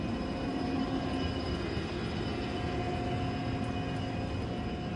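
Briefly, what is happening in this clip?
Steady machinery noise.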